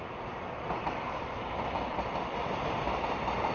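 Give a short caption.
A Taiwan Railways EMU500 electric commuter train passing close by at speed: steady rumble from the running gear with a rhythmic clickety-clack of wheels over rail joints.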